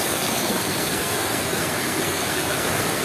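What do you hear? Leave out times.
Swollen rainwater rushing steadily down a concrete drainage channel, a continuous even rush of running water.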